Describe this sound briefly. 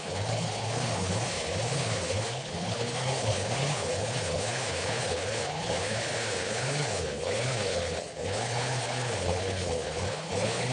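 Two-stroke chainsaw running, its engine revving up and falling back over and over.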